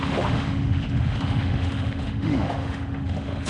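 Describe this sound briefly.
Tandem kayak being paddled across calm lake water: the paddle blades dip and pull through the water, and water splashes and trickles along the hull in an even, steady wash.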